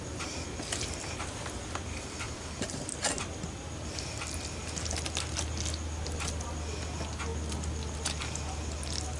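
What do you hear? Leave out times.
Eating rice and curry by hand from a steel plate: soft squishing of fingers mixing the food, chewing and lip smacks, with scattered small clicks and a few sharper ones, over a low steady hum.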